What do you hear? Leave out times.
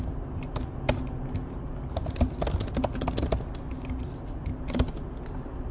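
Typing on a computer keyboard: soft, irregular key clicks as a short line of code is entered.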